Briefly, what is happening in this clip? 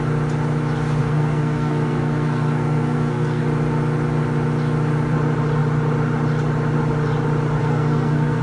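Sanyo countertop microwave oven running: a steady electrical hum with its fan, with a few faint ticks. The kernels are heating and have not yet started popping.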